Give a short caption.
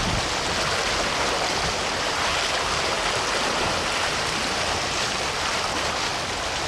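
Steady rush of wind and sea water, with wind buffeting the microphone.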